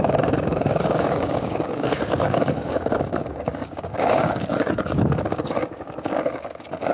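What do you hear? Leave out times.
Skateboard wheels rolling on pavement.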